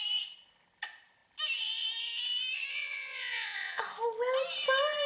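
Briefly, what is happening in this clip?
Newborn baby crying: a string of long, high-pitched wailing cries that waver up and down, with short breaths between them.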